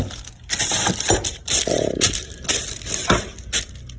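Clear plastic zip-top bag of bolts crinkling as it is handled, with a few sharp knocks of parts against a wooden workbench.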